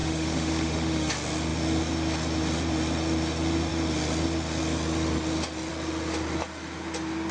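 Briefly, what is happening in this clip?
Bobcat mini excavator's diesel engine running steadily under hydraulic load as the machine swings between the rock pile and the truck.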